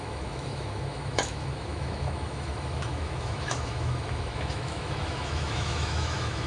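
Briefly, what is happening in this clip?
Water with sago pearls at a rolling boil in a clay pot on the stove: a low, steady rumble.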